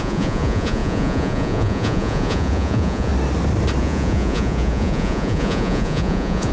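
Rough sea surf breaking and churning against shoreline rocks, with strong wind buffeting the microphone as a steady low rumble. A few faint ticks are scattered through it.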